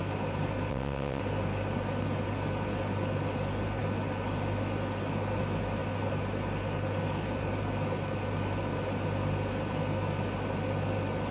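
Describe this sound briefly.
Steady low electrical hum with a faint hiss.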